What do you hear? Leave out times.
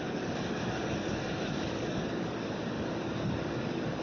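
Steady outdoor wind and water noise, an even rushing sound with no distinct events, with a faint steady hum underneath.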